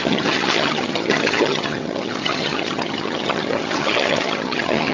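Lake water splashing and lapping against breakwall rocks while a hooked lake trout is netted at the surface.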